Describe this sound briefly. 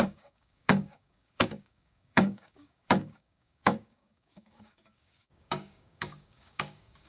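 Steady chopping.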